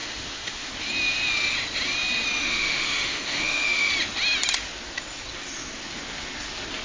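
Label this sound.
toy drill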